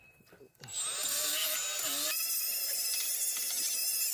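Cordless rotary tool with a small abrasive disc spinning up about a second in, then running steadily with a high whine as it cleans buildup off the engine's flywheel magnet surface.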